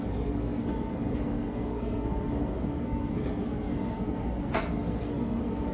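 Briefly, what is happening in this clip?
Steady hum and whir of commercial kitchen machinery, such as ventilation or refrigeration, at an even level.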